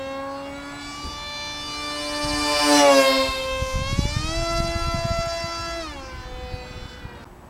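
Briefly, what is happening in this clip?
Small foam RC YF-23 model's electric motor and propeller whining in flight, the pitch sliding up and down with throttle and fly-bys.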